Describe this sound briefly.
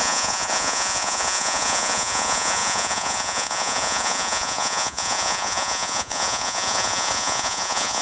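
Gas torch flame hissing steadily while it heats the joint of a wide band saw blade.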